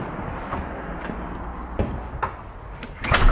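Footsteps and light handling knocks over a steady background hiss, with one louder, deep thump near the end as a foot lands on carpeted stairs.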